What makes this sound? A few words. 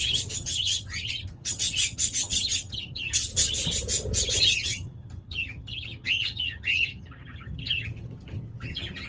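budgerigar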